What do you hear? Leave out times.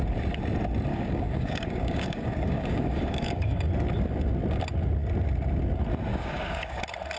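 Trek Fuel EX8 full-suspension mountain bike riding fast down rough dirt and rock singletrack, heard from a camera on the seat post: a heavy tyre and suspension rumble with frequent knocks and rattles from bumps.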